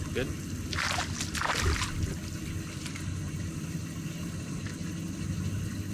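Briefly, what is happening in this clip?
Water lapping and wind rumble around a bass boat on open water.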